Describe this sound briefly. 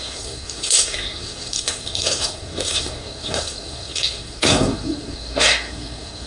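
Sticky, partly unactivated clear-glue slime being kneaded and pulled apart by hand, giving faint, irregular wet clicks and pops.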